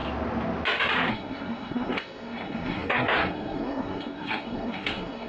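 Handling noise of small metal parts and screws: light clinks and clicks, with two short, louder scraping rustles about a second in and about three seconds in.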